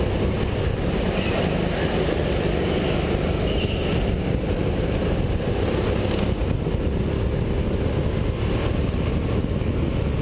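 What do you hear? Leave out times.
Go-kart engine running hard at racing speed, heard from on board the kart, its pitch rising and falling again and again as it slows for corners and accelerates out of them.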